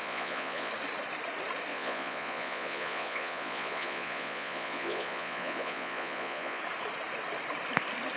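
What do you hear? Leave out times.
Shallow stream running steadily over a flat rock bed, water rushing and babbling through small riffles.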